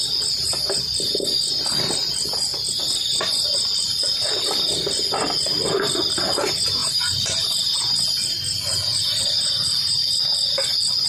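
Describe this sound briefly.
Night insects, crickets among them, chirring steadily in high tones with a fast pulsing trill above. Scattered rustles, clicks and knocks as a backpack and a cooking pot are handled.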